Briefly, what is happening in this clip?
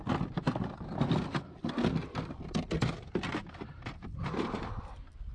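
Irregular knocks, scrapes and rattles of gear against a plastic fishing kayak's hull, made as a large largemouth bass is held in a landing net and the other hand works among the gear.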